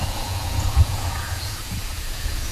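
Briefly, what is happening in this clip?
Low rumble of movement and handling on a head-mounted camera's microphone.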